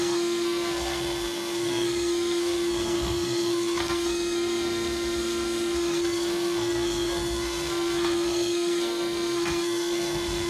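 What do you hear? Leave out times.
Drum vacuum cleaner running steadily, a constant hum with hiss on top. About a dozen short knocks and clicks come at irregular moments from the floor head, which a French bulldog keeps biting and pouncing on.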